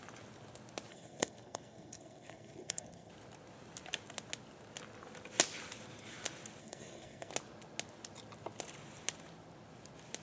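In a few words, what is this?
campfire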